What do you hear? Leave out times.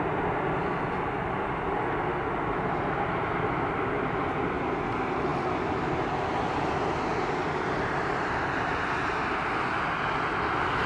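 Airbus A320neo's CFM LEAP-1A turbofan engines running at low taxi power as the jet rolls along the runway.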